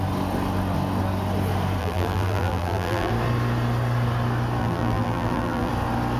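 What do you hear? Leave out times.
Motorboat engine running steadily under way, with water rushing along the hull.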